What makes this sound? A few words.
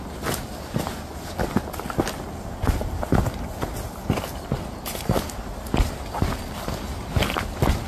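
footsteps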